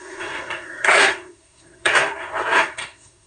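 Soft rubbing and rustling of hands working fluffy pom-pom yarn on metal knitting needles, in a few short bursts.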